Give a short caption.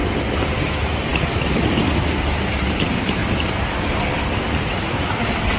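Steady hiss of water splashing, from fountain jets falling into a pool.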